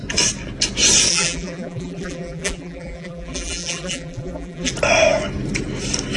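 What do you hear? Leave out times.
Close-up mouth sounds of a person eating braised goat's head: irregular chewing, sucking and slurping as meat is stripped off the bones.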